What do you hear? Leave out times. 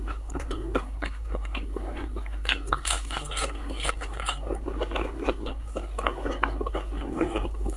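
A person chewing and biting food close to the microphone: many small, irregular wet clicks and smacks of the mouth.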